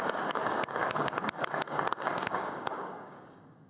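Applause from the audience and the seated panel, a burst of many hands clapping that dies away about three seconds in.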